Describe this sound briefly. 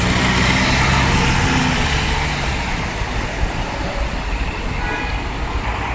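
Street traffic.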